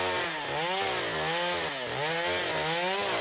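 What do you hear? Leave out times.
Stihl 025 two-stroke chainsaw cutting into a log.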